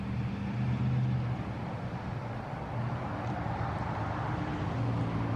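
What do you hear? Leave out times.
Federal Signal 3T22 outdoor warning siren winding down after its Hi-Lo test.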